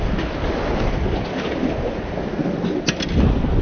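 Wind buffeting the microphone outdoors, a rough, uneven rumble, with a few light clicks about three seconds in.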